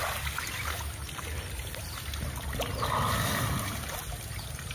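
Asian elephant splashing water with its trunk: a short splash at the start and a longer splash and spatter about three seconds in.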